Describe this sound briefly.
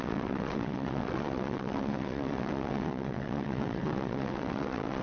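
Wind buffeting the microphone over the steady low rumble of an Airbus A380's four jet engines on final approach.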